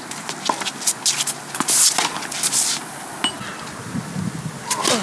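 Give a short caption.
Tennis rally on a hard court.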